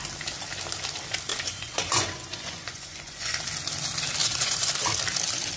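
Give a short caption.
Onion and tomato masala frying in oil in a kadai.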